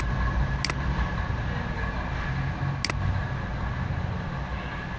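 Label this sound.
computer mouse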